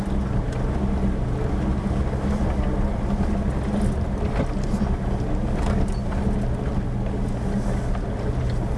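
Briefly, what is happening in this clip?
Jeep Wrangler engine running at a steady low speed while driving a rough dirt track, with a few light knocks along the way.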